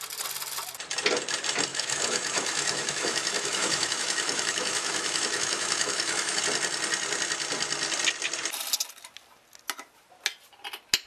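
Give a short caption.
Black straight-stitch sewing machine sewing a seam through cloth.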